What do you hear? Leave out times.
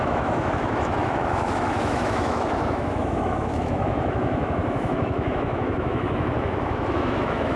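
A Sikorsky UH-60 Black Hawk and a Bell UH-1 Huey helicopter flying by together: steady rotor and turbine noise, loud and unbroken throughout.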